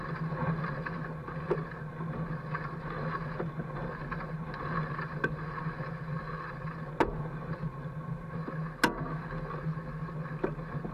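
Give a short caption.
Fat bike's wide tyre rolling over packed snow, picked up by a camera mounted beside the wheel: a steady humming drone.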